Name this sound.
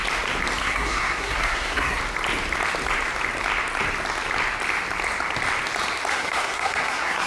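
applause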